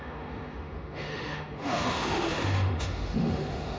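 Tube laser cutting machine working as its front chuck travels: two stretches of hissing mechanical noise, the second louder, ending in a sharp click about three seconds in.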